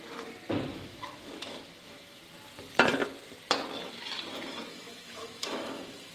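Mixed lentil vadas sizzling in hot oil in a pan, with a metal spoon knocking and scraping against the pan several times as the fried vadas are lifted out.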